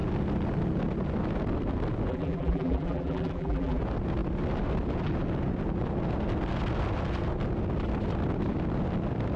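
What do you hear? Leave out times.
Harley-Davidson V-Rod's liquid-cooled V-twin engine running at a steady cruise, under heavy wind buffeting on the microphone.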